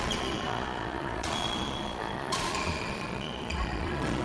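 Badminton rackets striking a shuttlecock four times during a doubles rally: sharp smacks at uneven intervals, each ringing briefly, over a low murmur of voices in the hall.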